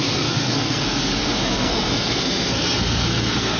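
Steady hiss of traffic on a wet road. A vehicle's low engine rumble builds near the end as it comes closer.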